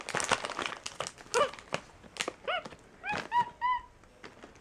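Black-capped capuchin monkey giving about five short, high, squeaky chirps between one and a half and four seconds in, while a crinkly plastic snack bag rustles as it digs through it.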